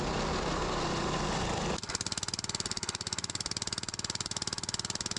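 Honda scooter engine running with wind noise while riding, cutting off suddenly about one and a half seconds in. It is replaced by a small wooden boat's engine running at a fast, even putter as the boat moves along the river.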